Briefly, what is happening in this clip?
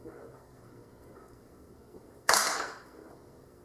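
Someone drinking from a thin plastic water bottle.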